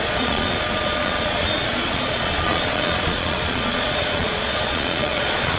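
Steady room noise: an even hiss with a few faint steady hum tones, and no distinct knocks or voices.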